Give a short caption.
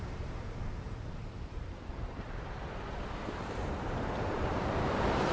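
Surf breaking on a sand beach.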